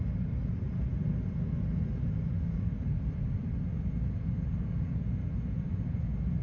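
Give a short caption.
Steady low rumble inside the cabin of a Boeing 787-8 descending on approach: engine and airflow noise heard from a window seat, with a faint steady high whine on top.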